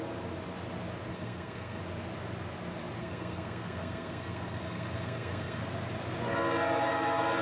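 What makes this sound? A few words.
train horn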